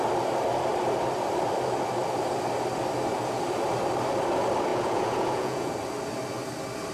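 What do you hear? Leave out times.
Cockpit noise of an F/A-18 Hornet in flight: a steady rush of air and the twin jet engines' drone, swelling and easing in slow waves as the jet manoeuvres, with a faint high steady tone under it.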